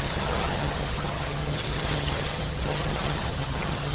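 Steady, loud rushing of strong thunderstorm wind and rain, with wind buffeting the microphone.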